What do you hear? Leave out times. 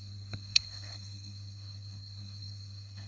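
Steady electrical hum from running mains-powered Soviet lab equipment (a bench power supply and a C1-72 oscilloscope), with a faint high whine above it. A few short sharp clicks cut through.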